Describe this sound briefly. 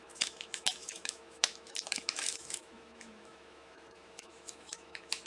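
Trading cards and their plastic sleeves being handled on a table.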